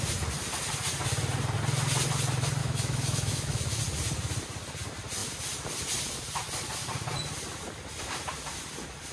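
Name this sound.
farm truck engine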